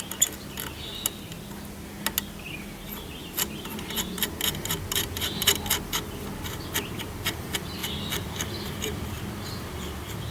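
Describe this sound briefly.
Small metal parts of a classic sewing machine's thread-tension assembly clicking and clinking as the tension discs and spring are fitted back onto the tension stud. Sharp clicks are scattered through it.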